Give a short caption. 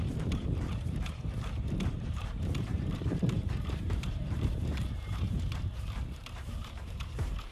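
A four-legged walking robot's feet tapping on asphalt as it trots, in a quick, irregular patter of clicks over a low rumble.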